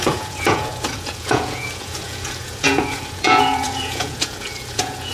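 Ground beef and sausage sizzling as they brown in a large stainless steel stockpot, with a plastic meat chopper scraping through the meat and knocking against the pot. The knocks are sharp and irregular, and a couple near the middle leave the pot ringing briefly.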